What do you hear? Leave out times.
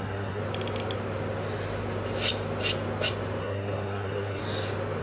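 Snap-off utility knife being worked: its blade slider ratchets out in short runs of fine clicks.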